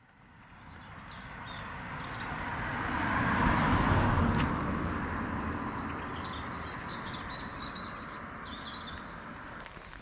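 Small birds chirping and twittering, while a car passes on the road, its tyre and engine noise swelling to a peak about three and a half seconds in and then slowly dying away.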